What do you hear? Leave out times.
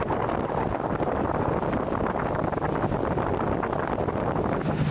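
Towing motorboat's engine running steadily at speed, its low drone coming through in stretches under heavy wind buffeting on the microphone and the rush of water.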